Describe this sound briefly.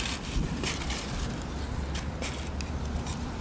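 Scattered clicks and scrapes of a spoon scooping wet cat food out of a can onto a foam tray, over a low steady rumble.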